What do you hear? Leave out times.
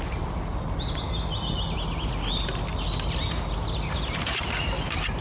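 A songbird singing.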